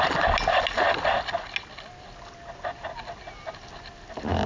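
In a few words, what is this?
fishing reel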